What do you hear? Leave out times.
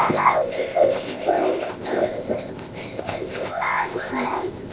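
Indistinct children's voices.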